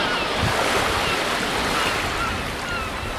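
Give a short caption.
Waves washing on a shore.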